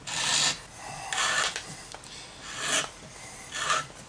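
Hand-turned wood-threading tap cutting threads into a drilled wooden block: scrapes of wood being cut, about one a second as the handle is turned, with a few sharp clicks near the middle.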